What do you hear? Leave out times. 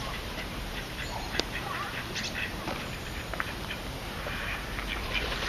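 Waterfowl on the bank giving short, scattered calls.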